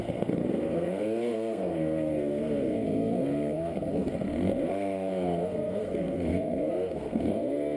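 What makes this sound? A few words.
dirt bike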